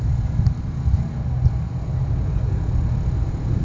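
Car engine running at idle close by, a continuous low rumble, with two faint ticks in the first two seconds.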